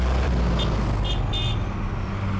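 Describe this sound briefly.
Diesel tractor engines running close by as a line of tractors pulls past, a deep steady drone.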